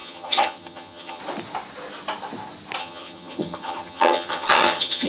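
Scattered clicks and light knocks of a wooden cupboard door and its metal hinges being handled and fitted back in place, with one sharp, loud knock about four and a half seconds in.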